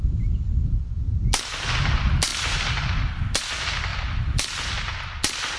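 Five suppressed shots from a 7.62x39 AR-pattern rifle fired semi-automatically, roughly one a second. Each is a sharp crack with a short fading echo.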